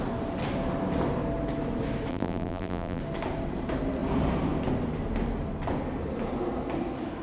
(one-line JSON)
{"title": "Veletrzni palac, PQ exhibition", "date": "2011-06-24 00:20:00", "description": "walk around the Prague Quadrienale exhibition at the Veletrzni palace, where is the National Gallery collection of modern and contemporary art.", "latitude": "50.10", "longitude": "14.43", "altitude": "216", "timezone": "Europe/Prague"}